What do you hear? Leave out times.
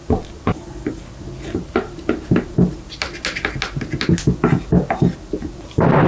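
A spatula working a thick cocoa and condensed-milk chocolate mass in a glass baking dish: irregular strokes and knocks against the glass.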